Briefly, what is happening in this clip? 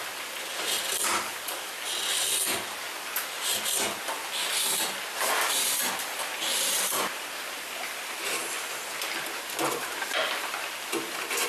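Knife blade paring and scraping a wooden sabre grip clamped in a vise.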